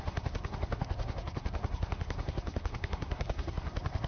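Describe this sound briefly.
Helicopter hovering close by low over the sea, its rotor blades making a fast, steady chop over the engine drone.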